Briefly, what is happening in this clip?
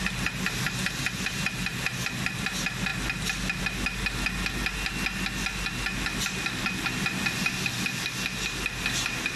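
Rotary bottle labeling machine and its conveyor running at speed: a rapid, even clatter over a steady hum.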